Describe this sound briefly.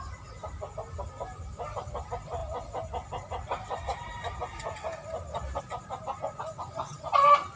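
Chickens clucking.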